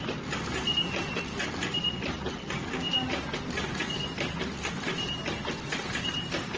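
Automatic transformer core-assembling, taping and testing machine running. Its mechanisms make a quick, irregular run of clicks and clacks, with a short high beep about once a second.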